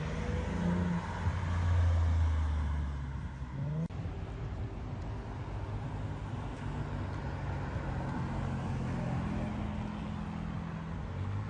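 Car engines passing on a city street. A loud, low engine note swells about one and a half seconds in and breaks off abruptly. Then a red Ferrari's engine runs more steadily as it passes and pulls away, over traffic noise.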